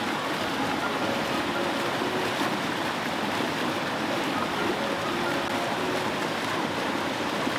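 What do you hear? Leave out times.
Small woodland brook rushing and splashing over rocks and a log in a little cascade, a steady even rush of water.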